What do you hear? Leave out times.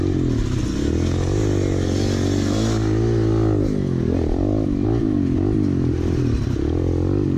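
Kawasaki KLX dirt bike's small four-stroke single-cylinder engine, heard from on the bike. It revs up and falls back again and again as the rider works the throttle along a rough trail.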